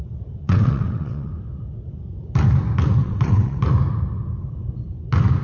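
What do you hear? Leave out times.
A basketball bouncing on a hard gym floor, each bounce echoing in the hall.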